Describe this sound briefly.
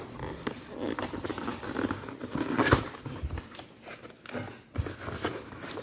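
Hands handling a cardboard box.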